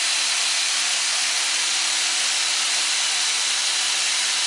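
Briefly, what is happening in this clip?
Steady, loud hissing whir of running electrical machinery, with a faint steady hum underneath.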